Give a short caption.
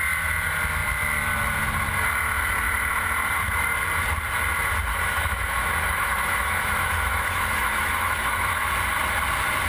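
Formula Vee race car's air-cooled Volkswagen flat-four engine running hard at racing speed, heard on board with heavy wind buffeting on the microphone; the engine note rises and falls gently.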